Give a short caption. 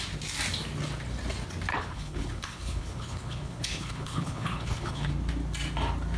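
Close-up chewing and mouth sounds of a person eating lettuce-wrapped food, with irregular light clicks of chopsticks against dishes, over a low steady hum.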